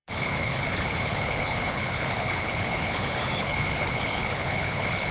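Chorus of insects in a rice paddy, a steady high-pitched trilling at several pitches at once that cuts in just after the start.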